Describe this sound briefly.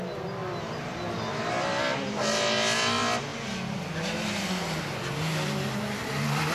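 Race-prepared VW Golf Mk1's engine revving hard through a slalom, its pitch rising and falling again and again as the car accelerates, lifts and shifts between the cones.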